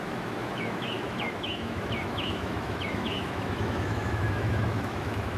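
Steady outdoor background noise with a quick run of short bird chirps in the middle, and a low hum that builds up near the end.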